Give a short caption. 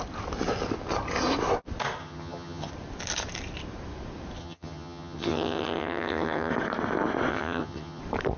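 A person eating with the microphone close: chewing and crunching mouthfuls of food.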